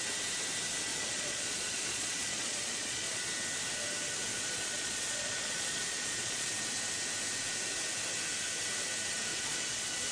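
Steady, even hiss with a few faint constant high whines, typical of die-bonding machinery and air handling in an LED chip workshop. It carries a few faint short pips.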